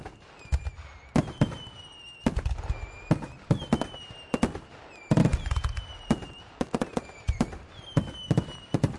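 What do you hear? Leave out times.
Fireworks display heard from about 140 m.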